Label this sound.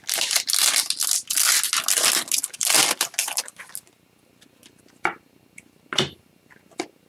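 card pack wrapper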